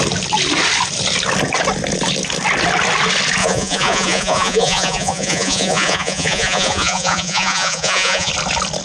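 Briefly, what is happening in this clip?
A stream of water pours and splashes onto vegetables being washed in a shallow metal tray, running off their surfaces. The sound changes abruptly a few times.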